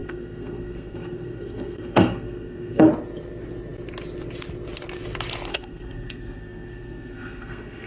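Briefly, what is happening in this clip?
A ceramic coffee cup being handled.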